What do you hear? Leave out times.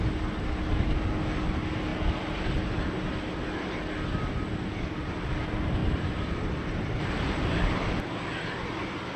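Steady drone of aircraft and ground equipment running on a cargo apron, with a held hum and short runs of faint repeating beeps at times.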